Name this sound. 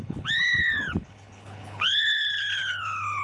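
kitten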